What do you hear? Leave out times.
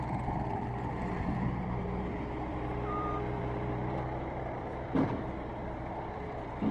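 Diesel engines of a skid steer and a roll-off truck running steadily, with a backup alarm beeping in several short runs.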